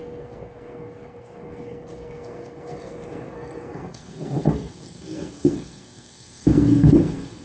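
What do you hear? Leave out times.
Water running from a tap into a kitchen sink.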